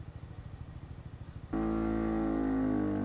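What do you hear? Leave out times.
Honda Monkey's single-cylinder four-stroke engine running through a Yoshimura exhaust, heard from the handlebars.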